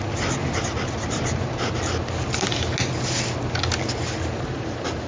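A pen writing on a paper form, a faint scratching of the tip across the sheet, with two short sharp ticks a little past halfway.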